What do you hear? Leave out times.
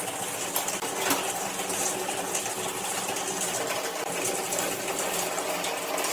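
Stick-welding arc crackling and hissing steadily as joints in steel square tubing are tack-welded.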